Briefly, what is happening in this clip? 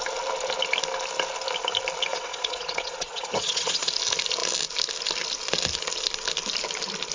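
Pieces of food sizzling as they fry in oil in a metal pot, with a spoon scraping and turning them.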